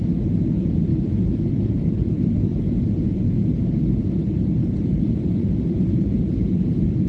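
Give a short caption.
Steady low roar of jet engines and airflow heard inside the cabin of an Airbus airliner climbing out after takeoff.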